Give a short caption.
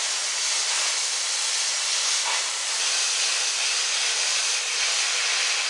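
Oxy-fuel cutting torch cutting through steel, a steady hissing roar of the gas jet that changes tone abruptly a few times.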